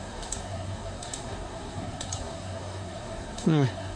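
A few faint, separate computer mouse clicks over a low steady hum.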